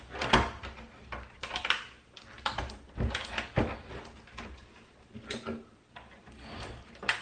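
Plastic casing of a Philips 243V5LHAB LCD monitor being pried apart by hand. It gives an irregular series of sharp clicks and cracks with scraping and creaking as the screwless housing is forced open.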